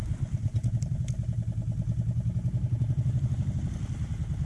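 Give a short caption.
Engine of a motorized bangka running steadily, with a fast, even pulse.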